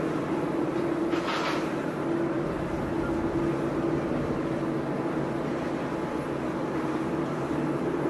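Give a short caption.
Twin jet engines of a Boeing 777 airliner at takeoff thrust: a steady rumble with a held hum, slowly fading as the jet climbs away.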